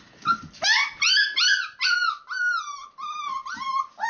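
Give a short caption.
A six-week-old Pomsky (Pomeranian–Husky cross) puppy whining: a quick run of about ten short, high-pitched cries, each rising and falling in pitch. The owner takes the whining as a plea for love and attention.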